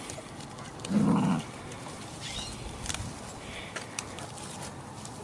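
Dachshund puppies playing in grass with their mother. There is a short, loud low sound about a second in, then a few faint high squeaks and small ticks and rustles.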